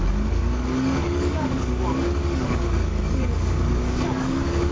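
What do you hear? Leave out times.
Dennis Trident 2 double-decker bus with Alexander ALX400 body, heard from a passenger seat inside: the engine and driveline running under way, with a deep hum throughout.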